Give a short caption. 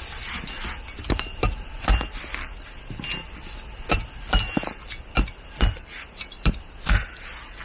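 A long knife chopping dry sticks into firewood.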